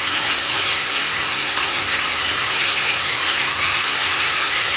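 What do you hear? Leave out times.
Minced-beef köfte frying in hot oil in a pan.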